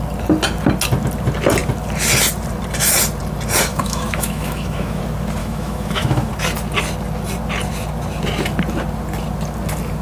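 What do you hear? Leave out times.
Close-miked eating.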